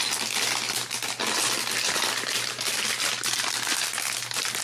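Clear plastic bags of plastic game pieces crinkling and rustling as they are handled, with a dense run of small clicks and rattles.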